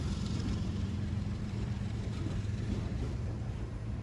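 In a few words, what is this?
freight train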